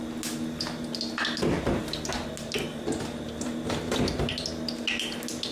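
Coconut oil melting in a heating nonstick frying pan, crackling and popping irregularly.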